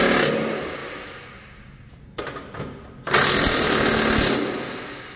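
Cordless impact wrench hammering blade nuts tight onto mower deck spindles in two short bursts, one right at the start and a longer one about three seconds in. A couple of clicks come between them.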